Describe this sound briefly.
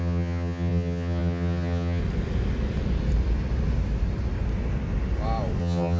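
Steady road and engine noise of a car cruising along a highway, heard from inside the cabin as a low rumble.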